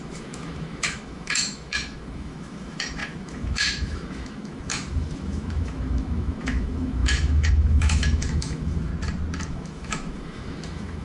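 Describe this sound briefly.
Irregular sharp metal clicks and taps of a screwdriver working inside a Ford flathead V8 carburetor body as the parts are handled.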